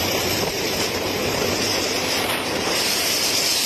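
Loud, steady wind rush on the microphone mixed with road and engine noise from riding a two-wheeler at speed.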